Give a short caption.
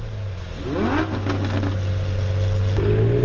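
Supercar engines: a Lamborghini Murciélago's V12 idles with one rev that rises and falls.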